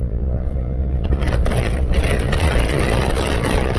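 Paper being handled and crinkled, a dense run of rustling crackles that starts about a second in and grows louder toward the end, over a low steady hum.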